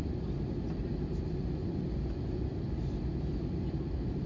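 Steady low rumble of an airliner in flight heard from inside the passenger cabin: engine and airflow noise, even and unbroken.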